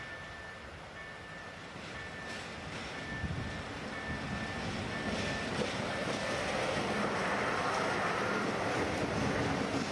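Eesti Raudtee diesel locomotive approaching and passing close, its engine rumble and wheels on the rails growing louder from about three and a half seconds in and loudest near the end. A short high ping repeats about twice a second through the first half, from the level-crossing warning signal.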